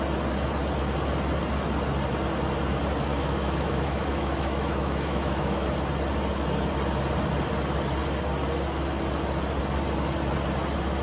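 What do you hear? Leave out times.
Kubota MX5200 tractor's diesel engine running steadily under load while it pulls and powers a New Holland haybine cutting standing hay.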